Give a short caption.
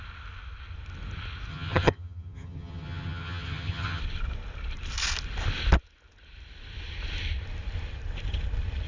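Snowboard riding through powder snow, heard on an action camera's microphone: steady wind buffeting the microphone under the hiss and scrape of the board through the snow.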